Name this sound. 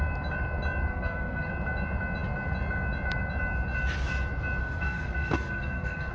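crossing bell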